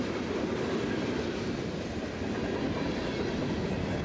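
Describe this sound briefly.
Freight cars of a mixed freight train rolling past close by: a steady, loud rumble and clatter of steel wheels on the rails.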